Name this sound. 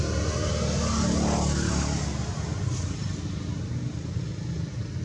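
vehicle engine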